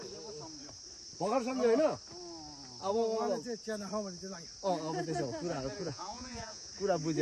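A steady, high-pitched insect chorus drones continuously, with bursts of several people talking and calling over it.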